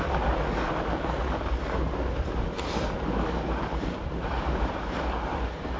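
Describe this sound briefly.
Wind buffeting a GoPro Hero 10's microphone as a fat bike is ridden along a groomed snow trail, a steady rushing mixed with rolling tyre and drivetrain noise. A few sharp clicks come through now and then.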